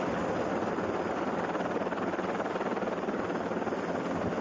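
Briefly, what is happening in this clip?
Steady helicopter rotor and engine noise heard from on board the helicopter.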